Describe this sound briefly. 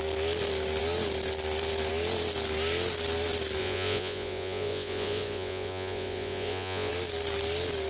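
Husqvarna 542RBS backpack brush cutter's two-stroke engine running steadily.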